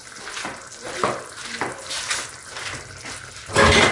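Chicken liver stew simmering faintly in a stainless steel pot, with soft crackling. Near the end comes one short, loud scrape.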